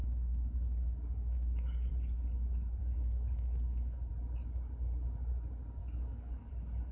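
A steady low rumble, with a few faint, light metallic clicks as a washer and nut are fitted by hand onto the centre stud of a compressor valve.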